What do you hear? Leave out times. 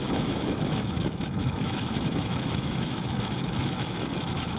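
Steady low rush of wind on a riding cyclist's camera microphone, mixed with road and traffic noise.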